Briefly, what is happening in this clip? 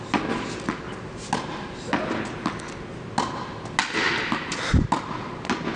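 Tennis ball hit again and again against a practice wall with backhand strokes: racket strikes.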